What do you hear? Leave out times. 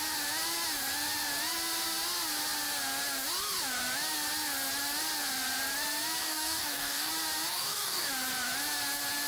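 FPV quadcopter's motors and propellers whining loudly in flight, the pitch constantly rising and dipping with the throttle.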